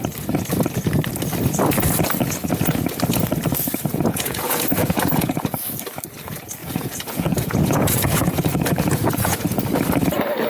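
Mountain bike descending a rocky trail: a dense, uneven clatter of the tyres and bike knocking over loose stones and rock steps.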